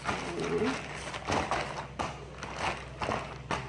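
Plastic zip-top bag of chicken in marinade crinkling in several short rustles as hands press it flat on a countertop.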